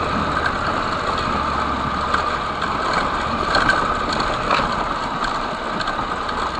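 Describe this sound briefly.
Motorcycle riding slowly along a railway track bed, its engine running with a steady mechanical rattle and scattered short knocks as it bumps over the ballast and sleepers.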